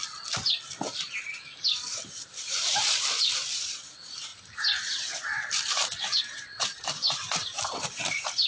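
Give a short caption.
Dry garlic stalks and straw rustling and crackling in irregular snaps as they are handled and picked through by hand.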